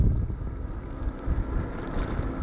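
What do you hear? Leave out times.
Wind buffeting the microphone of a GoPro mounted on a moving electric bike.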